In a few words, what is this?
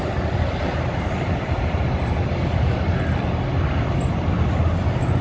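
engine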